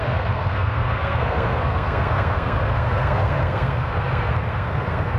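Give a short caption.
Airbus A330-300's Rolls-Royce Trent 700 turbofans at takeoff thrust on the takeoff roll.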